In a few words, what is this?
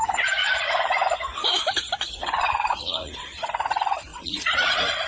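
turkey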